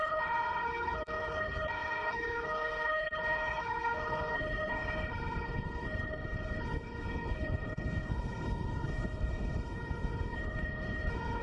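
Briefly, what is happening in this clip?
Italian two-tone police siren on a patrol car, alternating steadily between a low and a high note. Engine and road noise run underneath.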